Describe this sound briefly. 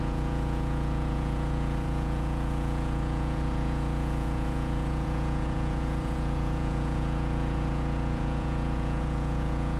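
Harbor Freight 2500 PSI pressure washer's 160cc gas engine running steadily.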